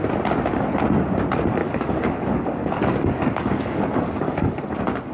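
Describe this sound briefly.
New Year's fireworks, many going off at once: a continuous rumble of overlapping bangs with frequent sharp cracks.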